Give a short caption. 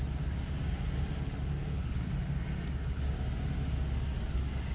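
Land Rover under way on a rough dirt track, its engine and running gear making a steady low rumble, heard from inside the vehicle.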